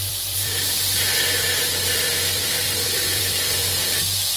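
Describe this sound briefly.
Belt grinder running with a small steel workpiece held flat against the belt to grind its edges square: a steady hiss of abrasive on steel over a low, even hum.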